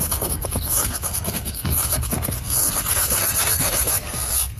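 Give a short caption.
Shaving brush whipping lather in a plastic cup, a fast, dense scratchy rubbing of bristles.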